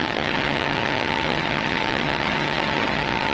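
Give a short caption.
Food processing plant machinery running: a loud, steady mechanical noise with a constant whine held on one pitch.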